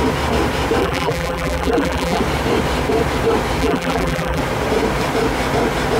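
A cloth rubbing quickly back and forth along an unstrung guitar fretboard and over its metal frets, about two or three strokes a second, with a few light clicks.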